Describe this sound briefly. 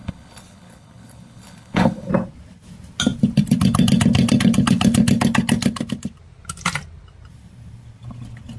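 A utensil beating an egg and flour batter in a ceramic bowl.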